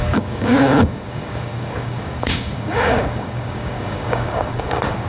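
Leather and hand tools being handled on a workbench: a rustling swish at the start, a single sharp snap about two seconds in, then a few lighter clicks and taps.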